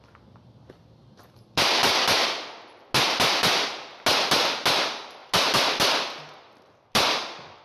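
HK P30L pistol firing 13 steel-case rounds: four quick strings of three shots about a quarter second apart, then a single shot near the end. Each string rings out with an echo before the next.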